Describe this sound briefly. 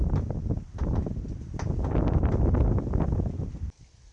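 Wind buffeting the microphone in heavy, gusting rumbles, mixed with scattered sharp clicks and knocks.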